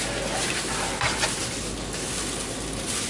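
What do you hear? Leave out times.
A wooden spoon stirring, scraping and knocking against a nonstick wok as a thick tteokbokki sauce is mixed into water, with stretches of liquid hiss and sloshing in between.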